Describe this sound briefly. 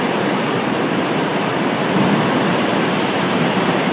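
Atlantic surf breaking and washing over low granite rocks.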